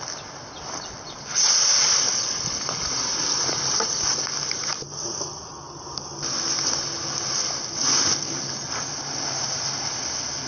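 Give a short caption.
Tap water spraying from a garden hose wand into a five-gallon plastic bucket packed with pulled weeds.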